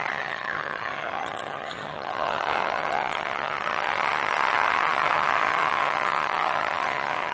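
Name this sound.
basketball game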